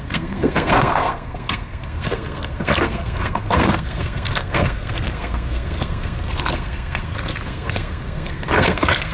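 Scattered knocks and clatters, irregular, over a steady low rumble, with louder knocks about a second in, a few seconds in and again near the end.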